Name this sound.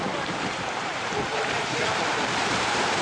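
wind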